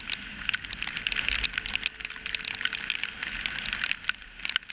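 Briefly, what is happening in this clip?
Raindrops and wind pattering on a GoPro Hero3 housing on a KTM Duke 200 ridden through heavy rain: a steady, dense crackle. The bike's single-cylinder engine runs faintly underneath.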